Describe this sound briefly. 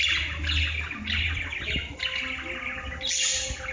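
Birds chirping: a steady chatter of many short, high chirps.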